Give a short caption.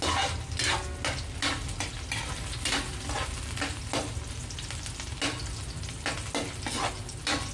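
Metal spatula scraping and clacking against a metal wok as garlic, ginger and onion sauté in hot oil, with a steady sizzle underneath.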